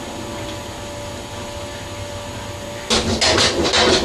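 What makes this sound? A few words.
dog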